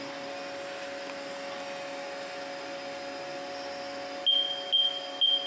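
CNC vertical machining center humming steadily, with a few fixed tones over it. Near the end come three short, loud, high beeps about half a second apart.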